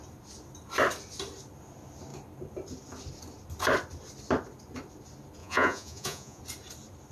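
Chef's knife cutting a potato into cubes, the blade knocking sharply on a wooden cutting board. The knocks come singly and irregularly, a second or more apart.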